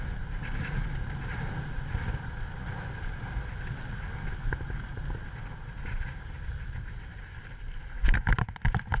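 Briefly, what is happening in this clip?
Wind rushing over the microphone during flight, a steady low rumble with hiss.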